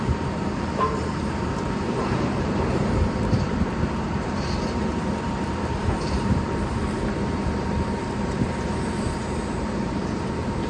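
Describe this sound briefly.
Construction-site machinery noise.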